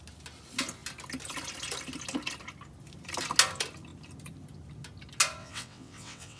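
Engine oil draining from a Fumoto drain valve through a hose into a bucket: faint liquid trickle with a handful of sharp, irregular drips and taps, the loudest about three seconds in.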